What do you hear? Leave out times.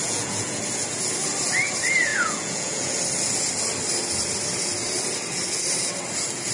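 Eluxgo EC25 vacuum cleaner running at a steady level: an even suction rush with a faint high motor whine.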